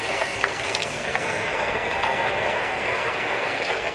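Casters of a wheeled skeleton-model stand rolling steadily across a hard floor, starting abruptly just before and keeping an even level throughout.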